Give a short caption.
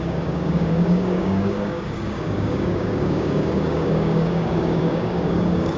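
A motor vehicle engine running close by over general street traffic noise.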